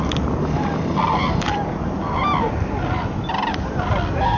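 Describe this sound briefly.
Common cranes calling in flight.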